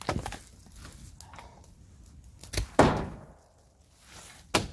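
Old weathered wooden boards being knocked and pried loose from a collapsed hut: four sharp knocks of wood, the loudest about two and a half seconds in with a short noisy tail.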